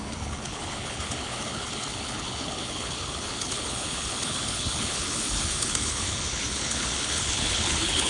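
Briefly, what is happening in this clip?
N-gauge model train running on its track.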